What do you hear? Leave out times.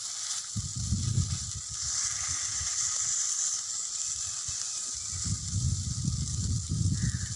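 Masala-coated whole fish sizzling in oil on a flat griddle.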